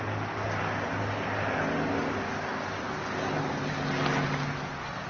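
Avro Lancaster's four Rolls-Royce Merlin V12 piston engines running as the bomber flies past: a steady low engine hum. A somewhat higher note comes in about three seconds in and falls away again near the end.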